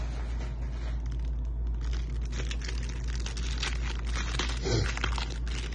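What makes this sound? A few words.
plastic wrapper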